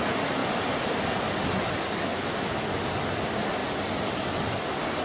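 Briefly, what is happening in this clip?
Ocean surf breaking and washing up the beach, a steady rushing noise.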